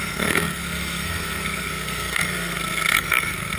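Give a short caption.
Dirt bike engines.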